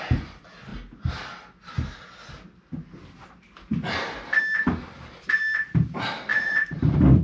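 Workout interval timer beeping: three short beeps about a second apart, then a longer, lower beep that marks the end of the interval. Before and under it comes a person's hard breathing from exertion.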